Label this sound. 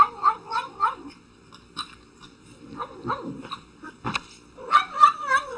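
cat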